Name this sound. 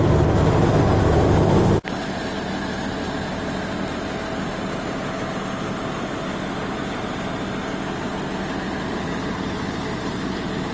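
diesel engine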